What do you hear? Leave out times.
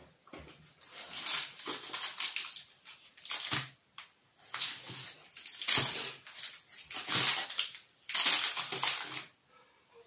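Packaging rustling and crinkling in irregular bursts as hands rummage through a cardboard box.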